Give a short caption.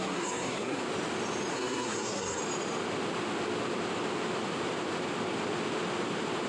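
NJ Transit bilevel commuter train rolling slowly along an underground platform: a loud, steady rumble of wheels and running gear.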